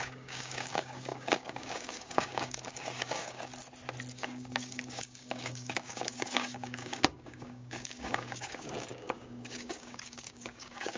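Plastic mailing bag crinkling and rustling, with tangled test leads shuffling and small clicks, as a hand rummages through a cluttered meter case. The rustles come irregularly throughout, with a faint low hum underneath.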